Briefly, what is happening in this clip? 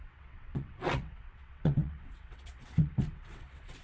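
Plastic shrink-wrap on a sealed cardboard card box being slit with a knife and pulled off, crinkling in about six separate short rustles.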